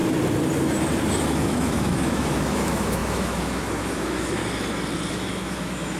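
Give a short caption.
Heavy diesel trucks passing one after another.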